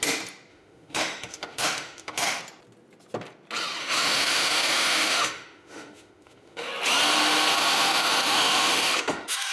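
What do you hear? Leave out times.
Pillar drill press drilling an 8 mm steel plate.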